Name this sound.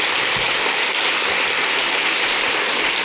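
applause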